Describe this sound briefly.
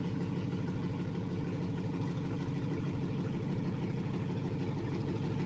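Gen 3 6.0-litre LS V8 in a 1957 Chevy pickup running at low speed as the truck pulls out and rolls up close.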